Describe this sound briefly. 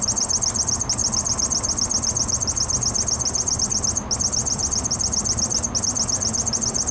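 High-pitched, rapid chirping trills.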